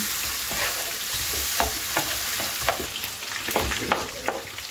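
Tomatoes frying in oil in a nonstick frying pan, sizzling steadily while a wooden spoon stirs and scrapes them, with sharp spoon knocks coming more often in the second half. Near the end, sliced spring onions are scraped off a plastic cutting board into the pan.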